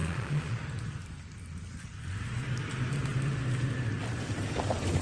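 Toyota Tacoma pickup's engine running at a steady low drone as the truck drives along a snowy trail, getting louder near the end as it comes closer.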